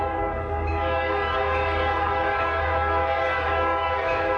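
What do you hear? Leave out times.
Diesel freight train with an EMD SD40-2 in the lead sounding its air horn for a grade crossing.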